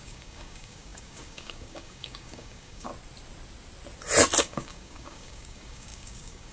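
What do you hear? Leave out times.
Close-up eating sounds of pounded yam fufu with slimy ogbono and okra soup, eaten by hand.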